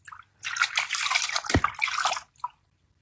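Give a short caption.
Water splashing and trickling in a plastic basin as hands scoop it over a baby monkey being bathed.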